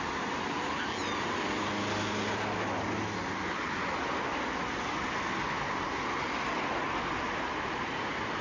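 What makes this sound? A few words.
ambulance siren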